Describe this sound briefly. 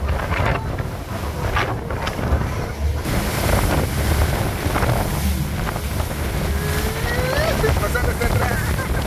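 Wind buffeting the microphone and water rushing past the hull of a motorboat running at speed over the sea, with a low steady rumble beneath.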